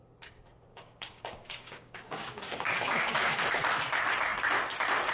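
Congregation applauding after a piano piece: the last grand piano chord fades at the start, a few scattered claps come in, building into full applause about two and a half seconds in, which dies away near the end.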